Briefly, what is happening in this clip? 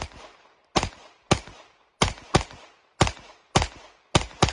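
A shot timer's start beep.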